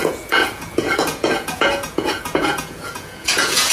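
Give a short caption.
Metal spoon scraping fried vegetables out of a stainless steel pan into a steel bowl.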